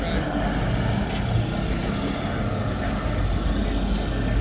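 A motor vehicle's engine running steadily at low revs, a low rumble.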